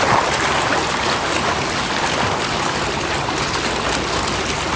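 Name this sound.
swimming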